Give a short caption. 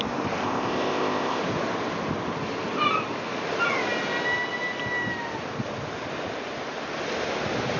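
Sea surf washing onto the beach.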